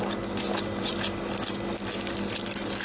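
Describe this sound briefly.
Close-up eating sounds: wet squishing and smacking of sauce-soaked food in gloved fingers and mouth, with many small clicks and a few louder wet slurps spread through. A steady low hum runs underneath.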